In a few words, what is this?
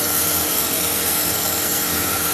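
sanding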